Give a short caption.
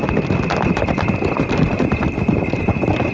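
Hoofbeats of a running horse: a quick, irregular clatter of hoof strikes.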